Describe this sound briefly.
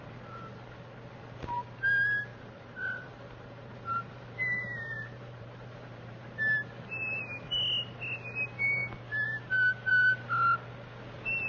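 A man whistling a tune in a string of short, clear notes with brief pauses, over a steady low hum.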